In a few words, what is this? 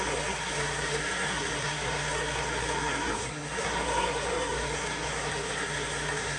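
pressure washer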